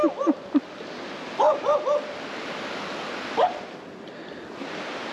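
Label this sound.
animal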